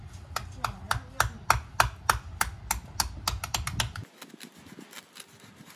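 Small hammers tapping weed-barrier pins down through artificial turf: a quick, irregular run of sharp 'ka' clicks, about three to four a second, that stops about two-thirds of the way through.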